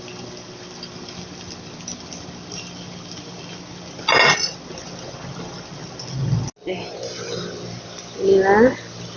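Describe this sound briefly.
Pieces of rice nugget dropping into hot cooking oil in a wok, giving a few short bursts of sizzling over a faint steady hum. Several sharp clacks come in between.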